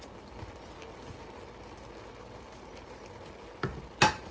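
A steady low hiss, then near the end a serving spoon knocks sharply two or three times against the metal cooking pot, the loudest knock ringing briefly.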